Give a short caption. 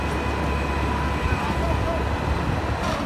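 Diesel engine of a tracked Mitsubishi MF61 asphalt paver running steadily as the machine crawls up onto a trailer deck.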